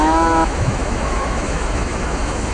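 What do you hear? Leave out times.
Cattle mooing.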